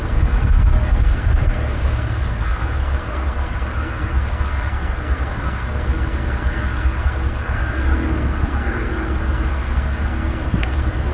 Ganzenveld, aeroplane, boat, resonances inside observation post.
Zoom H1.
Bronckhorst, Gelderland, Nederland, January 2021